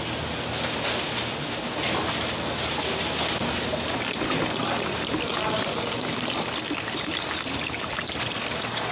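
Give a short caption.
Frying batter being mixed in a stainless steel bowl: water going onto flour and seasoning powder and being stirred.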